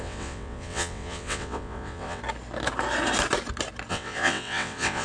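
Hands handling sealed trading-card boxes and their packaging: scattered light clicks and taps, with a spell of rustling about two and a half seconds in.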